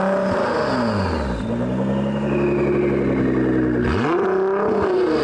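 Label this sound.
car exhaust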